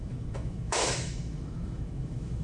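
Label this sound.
crack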